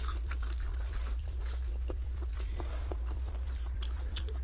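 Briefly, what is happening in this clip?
Close-miked chewing and biting of a black-pepper grilled sausage: wet mouth sounds with many small crisp clicks, over a steady low hum.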